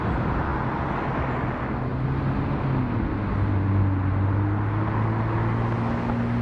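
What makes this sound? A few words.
sports car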